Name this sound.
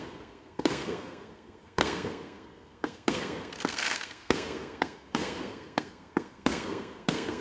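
fireworks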